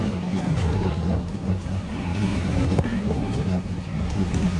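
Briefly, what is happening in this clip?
Buzzing of many lesser banded hornets flying close around the microphone, a steady low drone: the colony is agitated and attacking after its nest in the grass has been disturbed.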